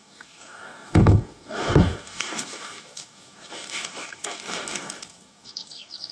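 Two dull knocks about a second apart, the loudest sounds here, as gear bumps the plastic kayak, then the faint clicking of a spinning reel being cranked.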